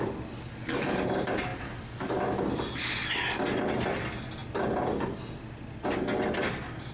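Wooden porch swing creaking on its chains as it sways, a short pitched creak about every second and a quarter.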